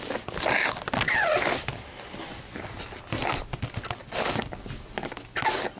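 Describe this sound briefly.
Boston terrier puppy vocalising in several short bouts as it begs to be picked up.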